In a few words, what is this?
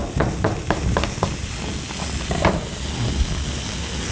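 knife chopping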